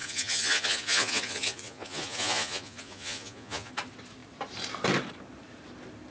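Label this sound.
card pack wrapper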